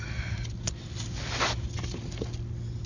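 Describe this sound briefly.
A steady low hum like a running vehicle engine.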